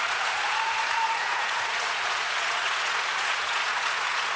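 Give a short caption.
Large audience applauding steadily, with a few cheers rising above the clapping.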